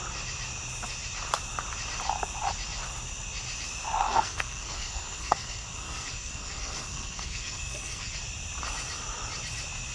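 Night chorus of insects such as crickets and katydids: a steady high-pitched drone with an even pulsing. It is broken by a few short knocks and rustles, the loudest about four and a half seconds in.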